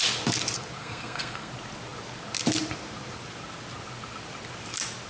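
Metal kitchen tongs clicking as baked cauliflower pieces are picked off a parchment-lined sheet pan and set on a plate: a quick run of clicks at the start, single clicks about a second and two and a half seconds in, and two more near the end.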